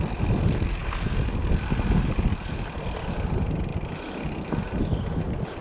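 Wind buffeting the microphone in uneven gusts while riding a bicycle.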